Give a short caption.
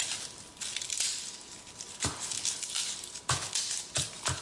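Garlic heads being handled and sorted, their papery skins crinkling and crackling with irregular sharp cracks and rustles.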